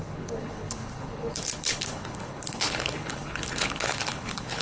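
Foil-lined wrapper of a duplo Winter Almond chocolate bar being peeled open by hand, crinkling and tearing in quick crackly bursts that start about one and a half seconds in.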